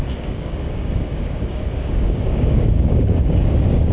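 Wind from the paraglider's airspeed buffeting an action camera's microphone: a steady low rumble that eases a little early on and builds back up over the last part.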